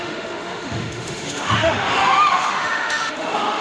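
Indoor futsal match in play: the ball thudding, with voices of spectators and players shouting. About halfway through the noise rises, with a burst of high, wavering squeals.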